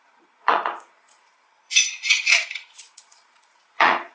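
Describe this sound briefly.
Handling sounds of an old adjustable wrench with a metal head and wooden handle being worked with hand tools on a wooden table.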